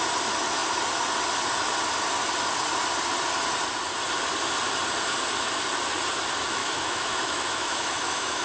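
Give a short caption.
Homemade wood-fired turbo burn barrel built around a 6.0 Powerstroke diesel turbocharger, running like a jet.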